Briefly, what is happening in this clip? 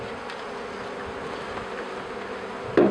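Steady hum of a newly installed package of honey bees clustered in a wooden top-bar hive.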